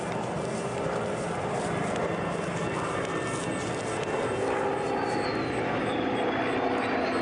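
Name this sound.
airplane formation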